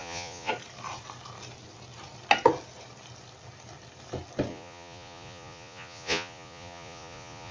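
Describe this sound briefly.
A wooden spatula stirring and tossing noodles and vegetables in a metal cooking pot, with scattered irregular knocks and scrapes against the pot.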